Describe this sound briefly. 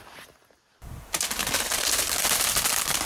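Loud, dense crackling and crashing of spruce branches and brush against the moving camera, with handling noise, as the person filming pushes quickly through thick undergrowth.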